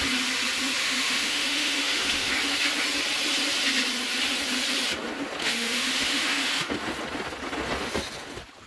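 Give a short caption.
Shop-built vapour blaster's nozzle hissing steadily as it sprays water-and-abrasive slurry with compressed air onto an aluminium part, with a steady hum underneath.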